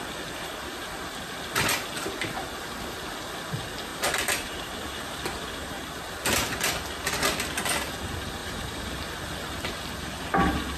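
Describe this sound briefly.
Metal kitchen tongs clicking and clinking against a skillet and a baking tray as cooked chicken pieces are lifted into the pan: scattered single clicks.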